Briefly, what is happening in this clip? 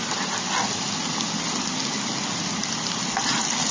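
Slices of banana tree stem deep-frying in hot oil in a small camping pot, with a steady sizzle throughout. A metal spoon stirring the slices clicks a few times against the pot.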